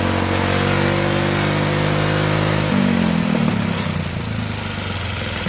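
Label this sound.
scooter engine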